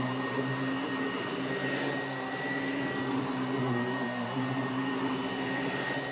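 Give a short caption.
Sanitaire SC899 upright vacuum cleaner running steadily as it is pushed over carpet: a constant motor hum with a thin high whine.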